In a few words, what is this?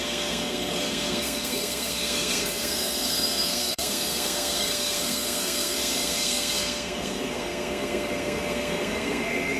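table saw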